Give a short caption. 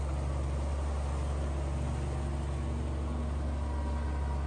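Motor grader's diesel engine running steadily under load as it grades gravel, a low drone that grows slowly louder as the machine approaches.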